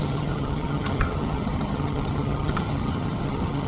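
Typing on a computer keyboard: a short run of scattered keystrokes, most of them between about one and three seconds in, over a steady low hum.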